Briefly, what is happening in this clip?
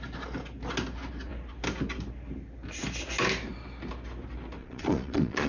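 Scattered plastic clicks and knocks as an air-assist hose and its plastic guide pieces are pressed and clipped by hand into a laser cutter's frame.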